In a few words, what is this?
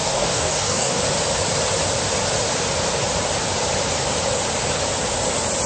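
waterfall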